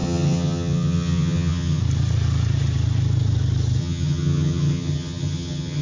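An engine running steadily with a low hum, its pitch dropping a little about one and a half seconds in and its level easing off near the end.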